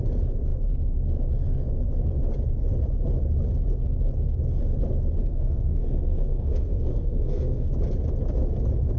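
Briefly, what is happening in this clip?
Chevy Colorado ZR2 pickup driving slowly over a dirt trail, heard from inside the cab: a steady low rumble of engine and tyres on dirt, with scattered knocks from the rough surface.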